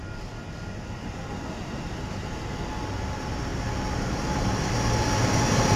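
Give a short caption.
Bilevel passenger train passing at speed, its coaches running over the rails.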